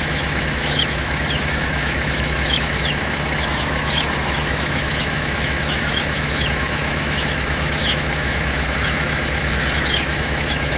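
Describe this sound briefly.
Level-crossing warning bells ringing with barriers down: a steady, evenly repeated series of short high strikes over a low steady hum.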